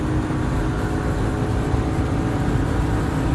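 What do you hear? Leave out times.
BMW E36 328i's 2.8-litre straight-six, fitted with an M50 intake manifold and M3 headers and exhaust, pulling at full throttle, heard from inside the cabin.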